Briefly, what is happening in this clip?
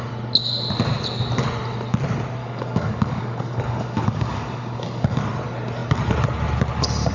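Basketballs bouncing irregularly on a tiled indoor court floor as players dribble, with a few brief high sneaker squeaks and a steady low hum underneath.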